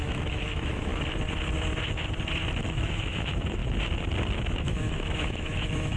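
CPI SM 50 supermoto's 50 cc two-stroke engine running steadily while riding, through its SCR aftermarket exhaust, with heavy wind noise on the handlebar-mounted microphone.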